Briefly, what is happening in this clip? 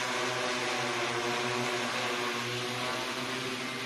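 Six-rotor agricultural spraying drone flying overhead.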